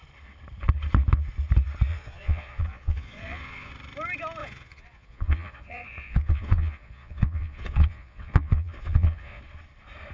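Wind rushing over a helmet-mounted action camera's microphone and a snowboard scraping and knocking over rutted, packed snow while it is towed, in loud uneven bursts that ease off briefly near the middle. A few short pitched squeaks or cries come in that quieter stretch.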